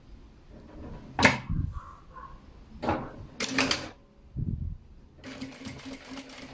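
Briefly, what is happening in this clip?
Bruce R5 servo-motor industrial lockstitch sewing machine.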